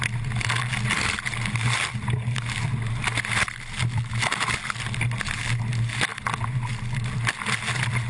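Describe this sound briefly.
Water rushing and splashing past a small sailboat's hull at speed. Heavy wind buffets the boat-mounted camera's microphone in low, uneven gusts.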